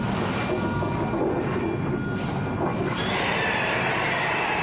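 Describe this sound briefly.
Staged train-crash effects.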